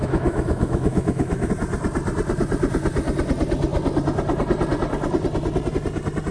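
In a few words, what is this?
mechanical noise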